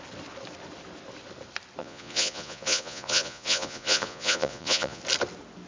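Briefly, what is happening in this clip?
A nut driver tightening a hose clamp on the air intake duct.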